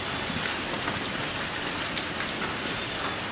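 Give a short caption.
Steady rain falling on tree foliage: an even hiss with individual drops hitting the leaves.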